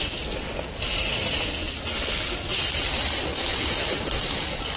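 Brambles, ivy and dry leaf litter rustling and crunching in repeated bursts, about one a second, as a person pushes through undergrowth on foot.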